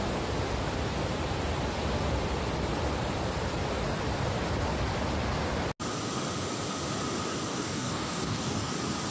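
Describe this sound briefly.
Steady, dense rush of falling water from a waterfall.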